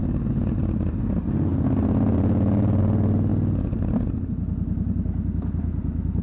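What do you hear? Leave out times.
Triumph Scrambler 1200 XC's 1200 cc parallel-twin engine at low speed, rising and easing off with the throttle several times inside an underground car park.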